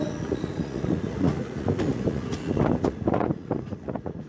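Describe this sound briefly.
Passenger train wheels rolling over rail joints and points, a dense rumble with frequent sharp clicks and clatters.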